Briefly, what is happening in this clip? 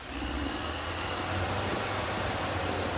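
Caterpillar D6R XL crawler bulldozer working.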